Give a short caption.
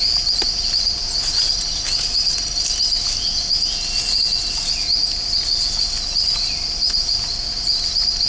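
Dense insect chorus of crickets or cicadas, a steady high-pitched buzz, over a fainter, lower steady hum, with scattered faint bird chirps and small ticks.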